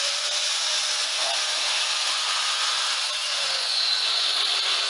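Angle grinder with a thin cutoff wheel running and cutting through a steel plug. The motor's whine drops in pitch a little past three seconds in.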